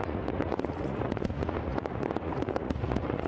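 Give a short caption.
Aerial fireworks display: a dense, unbroken barrage of shell bursts, with many sharp bangs and crackles overlapping throughout.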